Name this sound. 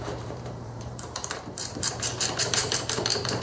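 ratchet wrench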